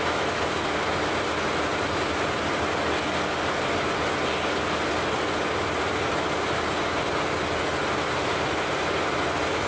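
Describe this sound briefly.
Richpeace 20-head flat embroidery machine stitching at 1200 RPM, all heads running at once: a loud, steady mechanical running noise that goes on at an even level without a stop.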